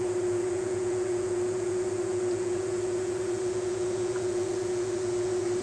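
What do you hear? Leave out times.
A steady hum on one pitch runs throughout. Over it.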